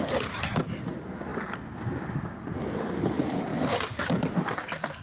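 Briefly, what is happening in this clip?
Skateboard wheels rolling on smooth concrete.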